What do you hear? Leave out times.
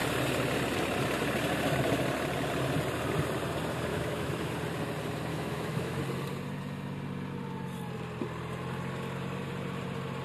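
Deutz-Fahr Agrolux 50 tractor's diesel engine running steadily as the tractor pulls a rotavator through flooded paddy mud, growing slowly fainter as it moves away.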